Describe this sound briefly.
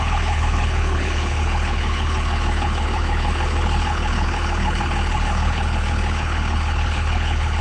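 Vehicle engine running steadily with a deep rumble.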